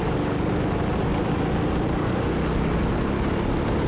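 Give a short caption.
Rental kart's small engine running hard on track: a loud, steady drone whose pitch wavers a little as the kart speeds up and slows.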